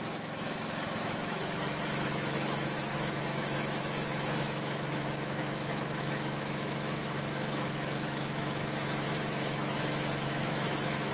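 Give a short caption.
A motor-driven machine running steadily with a constant hum under a noisy hiss.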